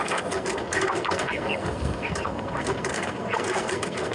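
Flock of young Cornish cross meat chickens clucking and cheeping in short, scattered calls, mixed with many light clicks.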